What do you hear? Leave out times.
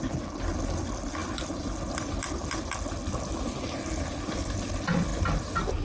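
Minced meat sizzling steadily as it fries in a metal cauldron and is stirred with a wooden spatula.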